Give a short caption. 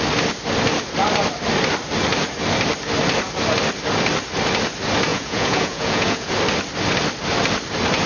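KBA sheetfed offset printing press running at speed.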